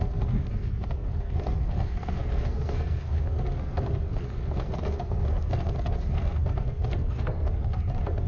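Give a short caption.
Riding noise from a bicycle recorded on a GoPro riding with it: a steady low rumble of wind and tyres with frequent rattles and clicks from the bike.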